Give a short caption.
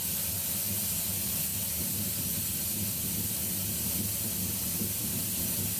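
Home-made lathe slotting attachment, driven by a worm gear motor, running steadily as its tool cuts slots in the bore of a chucked workpiece, over the steady hiss of an air-and-coolant mist spray.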